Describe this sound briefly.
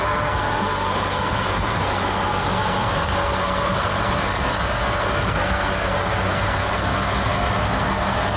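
Ford farm tractor's diesel engine running hard under load, hauling a heavily loaded soil trolley up a dirt ramp; a loud, steady drone.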